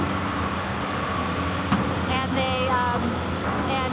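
Hydraulic excavator's diesel engine running steadily over the rush of river rapids, with a single sharp knock about two seconds in as the bucket sets a large rock into the river.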